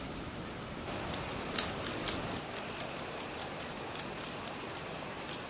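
Scissors cutting strips from a sheet of foam: faint, scattered crisp snips, the clearest about one and a half seconds in.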